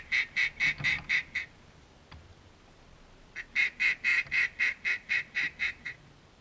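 A hunter's duck call blown in two long runs of quacks, about five a second. The first run is underway at the start and the second begins about three seconds in.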